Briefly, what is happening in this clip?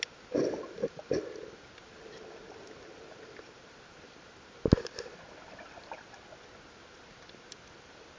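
Underwater sound picked up through a camera housing.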